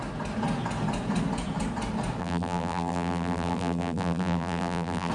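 Marker scratching on a whiteboard as a short line of words is written, over a steady low mechanical hum.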